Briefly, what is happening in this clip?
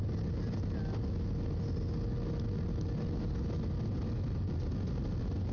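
Steady cabin noise of an Airbus A319-111 on approach, heard from a window seat over the wing: its CFM56 turbofan engines and the rush of air make a constant low rumble with a steady hum.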